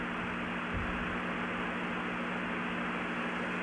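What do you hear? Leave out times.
Steady hiss and low electrical hum of an old live-broadcast audio feed carrying dead air, with no voices.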